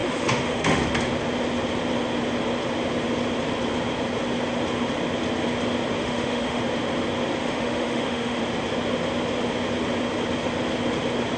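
A steady mechanical hum with a constant low tone, and two short knocks about half a second and a second in.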